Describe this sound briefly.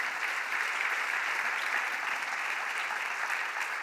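Audience applause.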